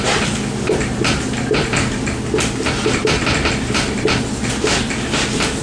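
Dry-erase marker writing on a whiteboard: a string of short, irregular taps and scratches as the strokes go down.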